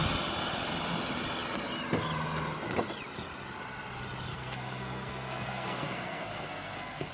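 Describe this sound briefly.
Kubota tractor's diesel engine running under load as the tractor churns through flooded paddy mud with its rotary tiller.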